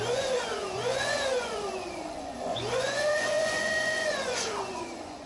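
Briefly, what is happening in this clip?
Air squealing out through the stretched neck of a latex balloon, a hissy, pitched whine that wavers up and down.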